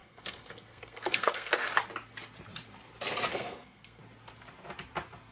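Hands handling a plastic action figure and its parts: a run of light plastic clicks and taps, with two short spells of rustling, one about a second in and one a little past three seconds in.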